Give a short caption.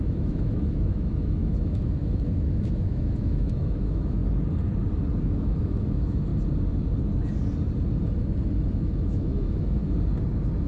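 Airliner cabin noise during the descent to land: a steady, loud low rumble of the turbofan engines and the airflow over the fuselage, heard from inside the cabin.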